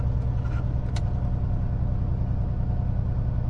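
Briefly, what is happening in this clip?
Peterbilt 379 diesel truck engine running in the cab while driving slowly, its pitch shifting a couple of times.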